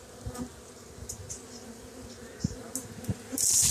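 Honeybee swarm buzzing around a hive box, a steady hum, with a few low bumps. About a second before the end, a loud hissing rustle lasts about a second.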